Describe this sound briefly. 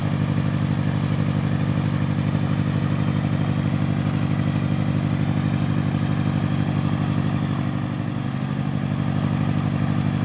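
Small autogyro's engine running steadily on the ground, a rapid, even low pulse.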